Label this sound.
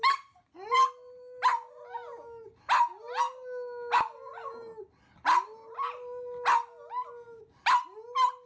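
dog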